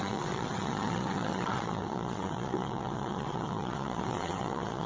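Steady low hum with an even hiss: quiet room tone under a wordless pause. There is one soft click about one and a half seconds in.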